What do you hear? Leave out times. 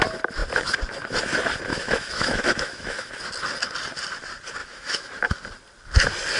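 Crackling, rustling handling noise from a Sony action camera worn by a dog, the housing rubbing and knocking against the dog's fur as it moves about.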